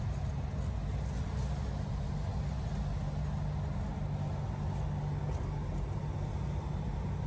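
Air-cooled Volkswagen bus engine and road noise heard from inside the cab while cruising at a steady speed. It is a loud, steady low drone that does not rev up or down.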